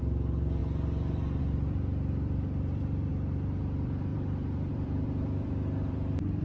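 Steady engine drone and road noise inside a truck's cab while cruising at highway speed, with a slight change in tone about two-thirds of the way in.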